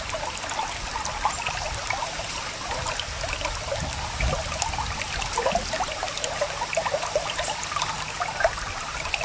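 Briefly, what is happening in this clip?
Shallow stream running over gravel and weed: a faint, steady babble of many small trickles and splashes.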